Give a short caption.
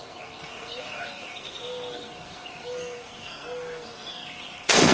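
Songbirds chirping and trilling.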